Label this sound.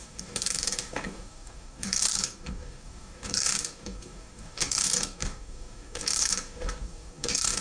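ratchet wrench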